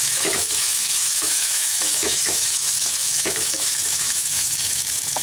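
Oil sizzling steadily in a non-stick pan as chana dal, urad dal, onion, garlic, ginger and dried red chillies fry, with a wooden spatula scraping and knocking against the pan in short strokes as it stirs.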